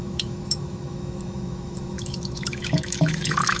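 Water poured from a clear plastic cup into a shallow reptile water dish: two single drips about half a second in, then a quick run of splashing and trickling in the last two seconds.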